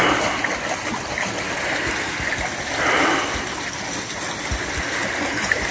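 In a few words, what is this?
stream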